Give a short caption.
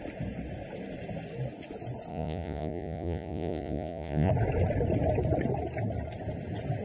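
Muffled underwater audio of scuba divers breathing through their regulators, with several louder rushes of exhaled bubbles. A faint high whine comes and goes behind it.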